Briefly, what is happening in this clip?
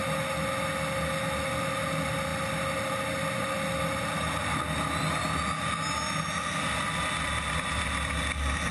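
RC jet turbine engine idling with a steady whine made of many tones.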